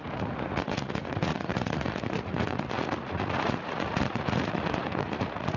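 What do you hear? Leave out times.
Large fireworks display going off without a pause: many bangs and crackles overlapping densely throughout.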